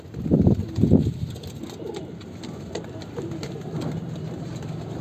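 Domestic pigeons cooing, with two louder coos about half a second in and softer ones after.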